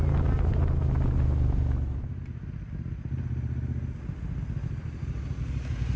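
Motorcycle riding noise heard from a camera on the helmet with the visor closed: a loud, low, steady drone. About one and a half seconds in it cuts to a motorcycle heard from the roadside, its engine quieter at first and growing louder as it rides up.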